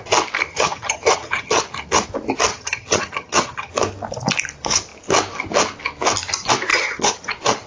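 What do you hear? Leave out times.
Close-miked chewing and crunching of food: a steady, quick run of crisp bites and chews.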